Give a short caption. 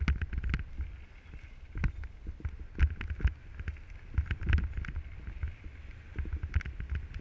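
Mountain bike descending a dirt trail, recorded from a helmet-mounted camera: a steady rush of wind and tyre rumble over the dirt, with frequent knocks and rattles as the bike runs over bumps and roots.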